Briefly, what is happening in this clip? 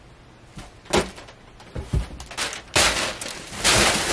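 Handling noises.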